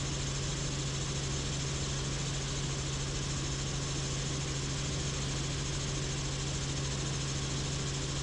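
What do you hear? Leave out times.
Helicopter in flight: the steady, loud drone of engine and rotors, with a strong low hum at one unchanging pitch.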